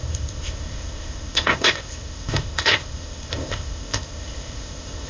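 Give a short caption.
Light clicks and clinks of small metal fishing tackle, such as a hook and split ring, being handled and set down on a wooden table, over a low rumble.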